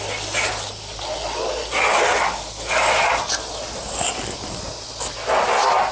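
Garden hose spraying water over a roof and rain gutter to wash off dirt, an uneven spray noise that swells in surges, loudest about one and a half, two and a half and five and a half seconds in.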